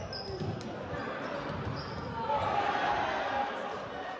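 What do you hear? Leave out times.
Volleyball rally in a large gym: the ball being struck, with sharp slaps and bounces, while players shout calls across the court, all echoing in the hall.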